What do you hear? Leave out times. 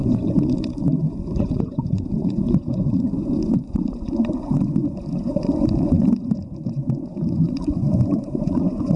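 Water heard underwater: a muffled, churning low rumble and gurgle that swells and falls irregularly, with a few faint clicks.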